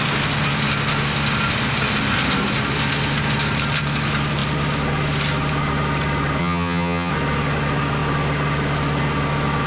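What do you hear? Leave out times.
Small tractor's engine running steadily while its mulcher shreds thick blackberry brambles, with a few sharp cracks of woody canes being broken.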